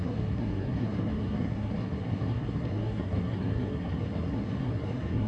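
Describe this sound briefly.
Caterpillar C13 ACERT inline-six diesel of a 2009 NABI 40-SFW transit bus running steadily, heard from on board, its hum holding one pitch throughout.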